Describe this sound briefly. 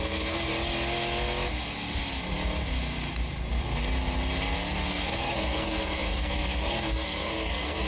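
Midwest Modified dirt-track race car's V8 engine heard from inside the car at race pace.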